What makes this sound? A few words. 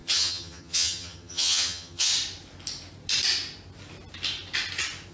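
screwdriver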